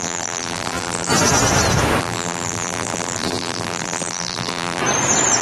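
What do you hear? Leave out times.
A songbird singing faintly.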